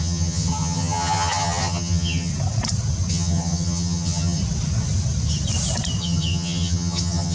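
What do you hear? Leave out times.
Outdoor ambience: a steady low rumble and a steady high hum.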